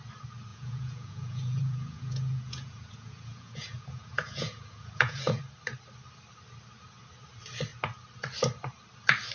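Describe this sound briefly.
Kitchen knife slicing a red bell pepper on a wooden cutting board: irregular knocks of the blade on the board, with short slicing rasps in between.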